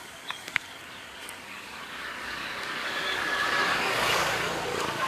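A motor vehicle's engine noise, growing steadily louder over a couple of seconds as it draws near. Two sharp clicks come about half a second in.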